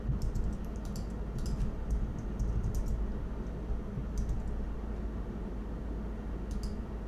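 Scattered computer mouse and keyboard clicks in small clusters, as a line of code is selected, copied and pasted, over a low steady hum.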